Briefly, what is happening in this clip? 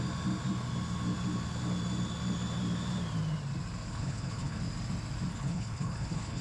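2016 Sea-Doo RXP-X's freshly rebuilt supercharged Rotax 1630 ACE three-cylinder engine idling steadily on the trailer.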